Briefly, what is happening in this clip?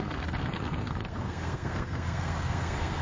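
Vintage car's engine running steadily under way, with wind and road noise, heard from on board the car.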